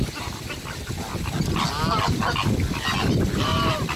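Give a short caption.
Mixed waterfowl calling over one another: repeated goose-like honks and duck quacks, many short calls in quick succession.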